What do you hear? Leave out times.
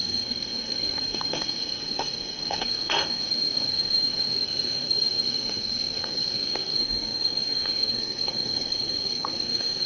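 A steady high-pitched whine holding one pitch throughout, over a low hiss.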